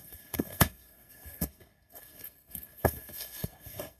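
A handful of short, sharp knocks and thuds with light rustling in between, from books being handled and shifted about.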